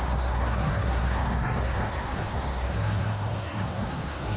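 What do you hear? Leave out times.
Steady high-pitched insect buzzing with a few short breaks, over the hiss of a lawn sprinkler spraying water.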